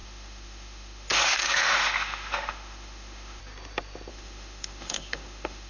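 A single .22 LR shot from a revolver-action carbine about a second in: a sharp crack with a trailing echo that dies away over about a second. A few faint sharp ticks follow near the end.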